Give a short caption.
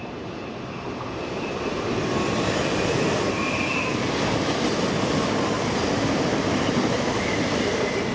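Trains passing on an electric mainline.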